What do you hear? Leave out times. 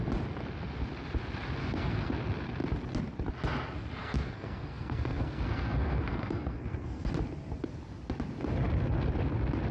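Fireworks display: a dense, continuous run of shell bursts, many sharp bangs close together over a steady crackle.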